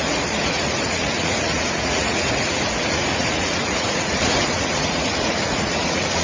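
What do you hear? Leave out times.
Floodwater rushing and churning in white waves over a low dam overflow.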